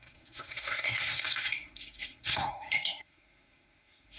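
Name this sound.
liquid pouring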